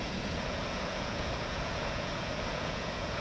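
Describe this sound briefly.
Steady low rushing noise of floodwater pouring over an overflowing lake's spillway weir, in rain.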